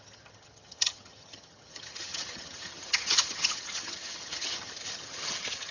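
Branches and dry leaf litter rustling and crackling as someone pushes through brush on foot, with a sharp click about a second in and thicker rustling from about two seconds on.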